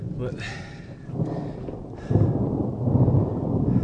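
A low, rough rumble that starts about one and a half seconds in and gets louder about two seconds in.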